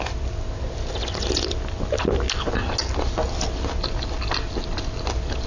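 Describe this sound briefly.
Crunchy bites and chewing of crispy hawawshi, Egyptian meat-stuffed baked flatbread: a steady run of crackly crunches.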